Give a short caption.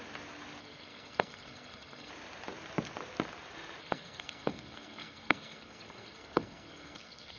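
Lemongrass stalks being plucked and snapped off by hand: scattered sharp snaps.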